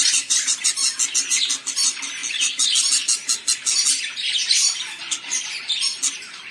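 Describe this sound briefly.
Budgerigars in a nest box with newly hatched chicks, chirping and squawking in a rapid, unbroken chatter. A steady low hum runs underneath.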